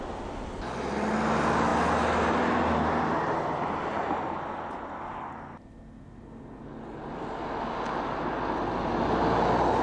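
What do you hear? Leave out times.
Mercedes-Benz CLC C220 CDI four-cylinder diesel coupe driving past several times, each pass a swell of engine and tyre noise that rises and fades.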